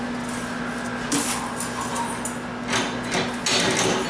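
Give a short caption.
Handling noises at a service counter: a scatter of clicks and knocks.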